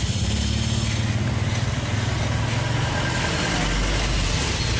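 Steady low rumble of a motor vehicle engine running nearby, over a constant street background hiss.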